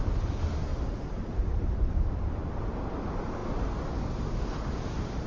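Giant ocean wave breaking, a deep rumble of churning white water, with strong wind buffeting the microphone.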